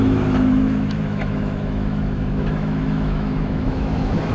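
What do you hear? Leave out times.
Steady wind rush and road noise on a bicycle-mounted action camera while riding on asphalt.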